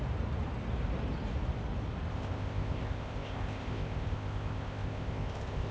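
Steady low rumble of city traffic with no break or single event standing out.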